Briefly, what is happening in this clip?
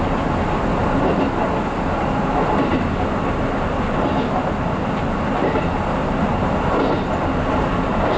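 Running noise of a JR 313 series electric train heard from inside the driver's cab.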